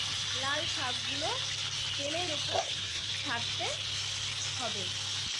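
Green chillies and whole spices sizzling in hot oil in an aluminium wok, a steady hiss, with a voice over it. The sound breaks off sharply just before the end.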